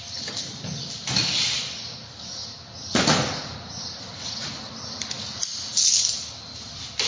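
Scuffs and knocks of tools being handled, with a louder clatter just before three seconds in and a few sharp clicks near the end as a socket wrench is fitted to a brake caliper bolt.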